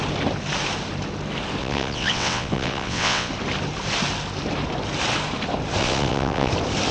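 Wind buffeting the microphone over the rush and slap of choppy water against a small boat's hull, with hissy surges recurring about every half second to second. A low steady hum runs underneath.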